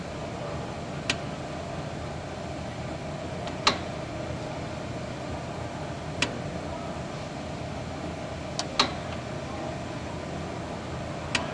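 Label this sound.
apple peeler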